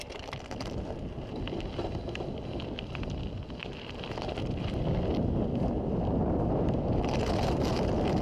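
Mountain bike rolling down a gravel track: tyres crunching over the stones with scattered sharp clicks and rattles, under wind buffeting the microphone that grows louder as the bike gathers speed.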